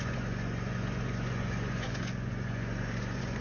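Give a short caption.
Swisher Brush King tow-behind rough-cut mower running steadily, its Kawasaki engine under load while the blade cuts through brush and tall weeds, with the towing subcompact tractor's engine running as well. A few sharp ticks sound now and then.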